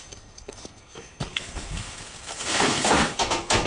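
Household rubbish being thrown into a plastic wheelie bin: a knock, then about a second of loud rustling and clattering as the bag goes in, ending with a few sharp knocks.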